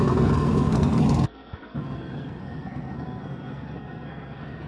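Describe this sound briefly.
Engine of a tubbed pro street Chevrolet Vega running loud as the car rolls slowly past.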